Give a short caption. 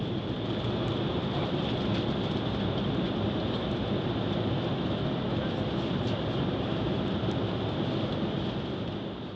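Steady cabin noise of a jet airliner in climb.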